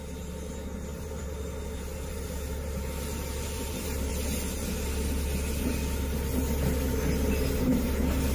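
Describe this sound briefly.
Freight train led by a D20E diesel-electric locomotive climbing a steep grade, its engine giving a steady low drone that grows louder as it approaches.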